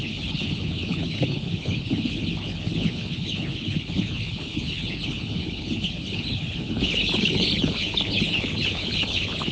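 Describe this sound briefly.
A flock of young chicks peeping continuously: a dense, high-pitched chorus of many overlapping calls.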